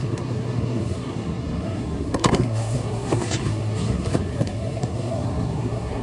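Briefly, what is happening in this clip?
Cummins ISL9 inline-six diesel of a NABI 40-foot transit bus running under way, heard from inside the cabin as a steady low drone.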